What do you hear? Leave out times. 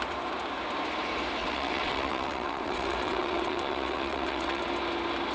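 1997 Ford Ranger driving, heard from inside the cab with the rear window open: steady road noise and engine rumble, with a whirring whine from the freshly rebuilt rear end that slowly slides and holds in pitch. The owner says the whine can be caused by the ring and pinion gears not meshing perfectly.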